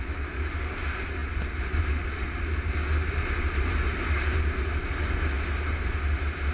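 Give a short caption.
Kawasaki KLR650 single-cylinder four-stroke engine running at a steady cruise under a dirt-road ride, mixed with a heavy low rumble of wind on the microphone. The level holds steady throughout, swelling slightly at times.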